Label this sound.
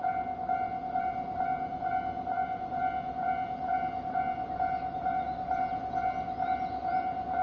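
crossing bell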